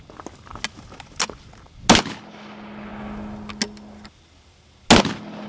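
Two shots from a short-barreled 12-gauge shotgun, about three seconds apart, each preceded by a few sharp clicks.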